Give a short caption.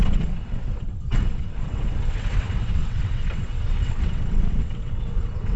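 Wind buffeting the microphone over the rumble of a mountain bike rolling along a dirt trail.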